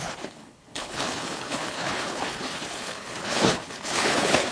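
Plastic packaging crinkling and rustling as hands dig through it inside a cardboard box, starting about a second in and swelling louder twice near the end.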